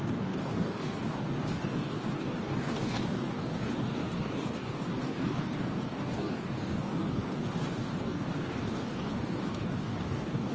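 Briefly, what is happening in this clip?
Steady rushing noise of wind and flowing river water, with a few faint clicks now and then.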